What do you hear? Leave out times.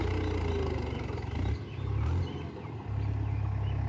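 Mahindra tractor's diesel engine running under load as it pulls a cultivator through the soil, its pitch rising and falling.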